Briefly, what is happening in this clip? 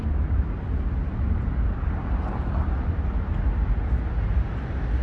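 City street traffic: a steady low rumble of cars going by.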